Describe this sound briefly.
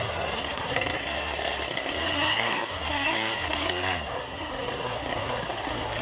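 Dirt bike engine running close up from a camera on the bike, the throttle rising and easing as it rides, with a few brief dips where it backs off.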